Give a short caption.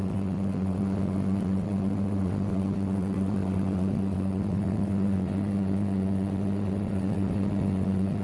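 Floatplane's propeller engine in cruise, heard from inside the cabin: a loud, steady drone with a strong low hum that holds one pitch throughout.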